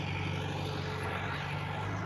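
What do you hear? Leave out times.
Heavy earthmoving machine's diesel engine running steadily.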